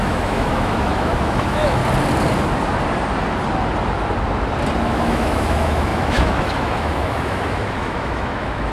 Chelsea, New York, NY, USA - Chelsea Market Crossroad
Saturday afternoon under the high line
at a cross road with tourists surrounding